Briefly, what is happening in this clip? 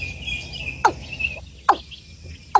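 Watercock calling.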